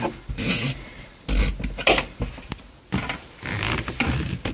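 Rough rubbing and rasping scrapes at the top edge of a car windshield, in three uneven spells, with one sharp click about two seconds in.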